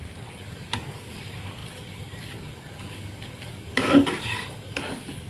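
Spatula stirring and turning water spinach in a frying pan over a faint sizzle, with a sharp click about a second in and a louder scrape and clatter about four seconds in.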